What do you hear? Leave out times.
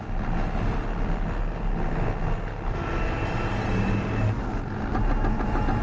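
Caterpillar 953C track loader's diesel engine running under load, its revs rising and falling as it works. The loader has a broken muffler.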